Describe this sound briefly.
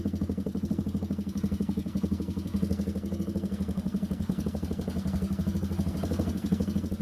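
Kurz RT1 Enduro pit bike's small single-cylinder engine idling steadily on choke after a cold start.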